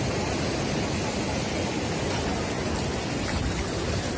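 Steady rushing of a fast mountain river flowing over boulders.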